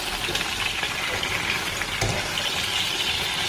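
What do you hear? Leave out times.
Bell pepper pieces sizzling in oil in a nonstick frying pan, stirred with a plastic slotted spatula, with a few soft knocks of the spatula against the pan.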